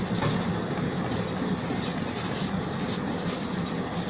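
Felt-tip marker writing on a board: a run of short pen strokes, one after another, as a word is written out.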